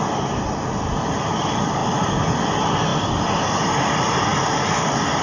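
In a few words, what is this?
stove burner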